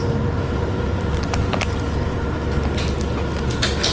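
Steady low hum of a convenience store's refrigerated display cases, with a few brief light clicks and crinkles from a plastic sandwich pack being handled.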